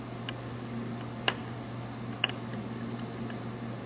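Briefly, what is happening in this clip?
Steady low hum and hiss in the background, with a few faint clicks from small plastic miniature parts being handled and pressed together.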